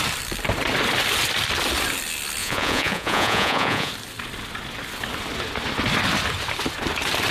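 Downhill mountain bikes ridden hard over rocks, roots and dirt: tyre noise and a rattling clatter of chain and suspension, in three passes that swell and fade.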